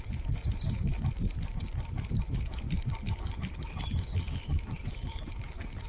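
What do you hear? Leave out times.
A dog walking on a gravel forest track, heard through a camera mounted on its head: irregular soft thumps and pattering of paws and the jostled mount, with a few harder knocks. Songbirds chirp in the background.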